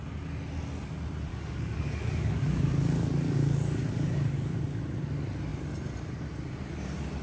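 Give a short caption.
Steady city street traffic of motorbikes and cars passing close by, their engine and tyre noise swelling and fading as each goes past.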